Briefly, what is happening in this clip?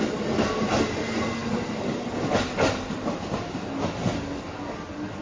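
205-series electric commuter train pulling out of the station, its motor whine rising in pitch as it picks up speed.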